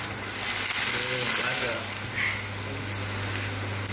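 Crumpled newspaper gift wrapping rustling and tearing as it is pulled off a picture frame, over a steady low hum, with brief faint voices.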